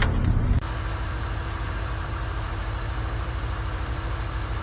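383 stroker V8 idling steadily with a faint steady whine over the low rumble, running so the alternator is charging during a voltage-drop test. The idle begins about a second in, after a brief high insect hiss.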